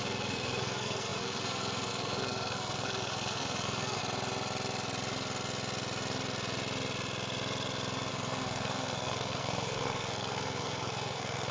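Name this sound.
lawn mower engine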